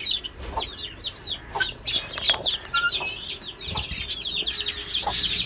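Young chicks peeping in a steady run of short, high calls, about four a second, with a hen clucking among them and a few light knocks.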